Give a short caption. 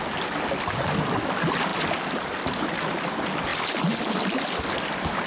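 River current flowing steadily, with occasional sharp splashes from kayak paddles in the water.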